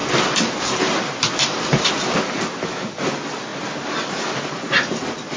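Siberian husky puppies play fighting, with a run of short scuffles and small dog noises, busiest in the first half.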